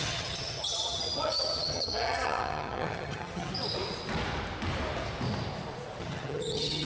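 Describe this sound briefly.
Basketball game play in an echoing gymnasium: the ball dribbling and bouncing on the hardwood floor, sneakers squeaking, and players' voices calling indistinctly.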